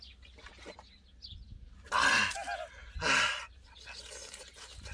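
A man's voice letting out two loud, strained outbursts about two and three seconds in, over a low steady rumble. It is his reaction to the burn of extremely spicy ramen.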